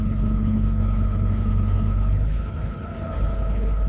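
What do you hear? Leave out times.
Volvo EWR150E wheeled excavator working.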